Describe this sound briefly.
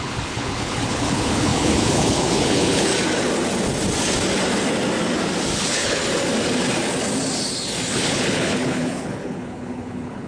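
EN57 electric multiple unit passing close by. It grows louder as it approaches, clatters several times as the cars go past.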